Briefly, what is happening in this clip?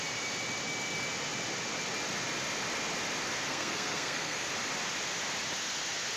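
Jet truck's turbojet engine running at high power with the afterburner lit, a loud, dense jet noise with a faint whine slowly rising in pitch.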